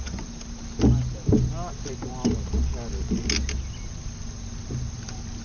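Two heavy thumps on a bass boat's deck about half a second in, then lighter knocks, over a steady low hum, with faint voices.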